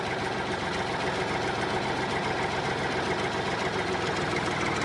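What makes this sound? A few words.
water pump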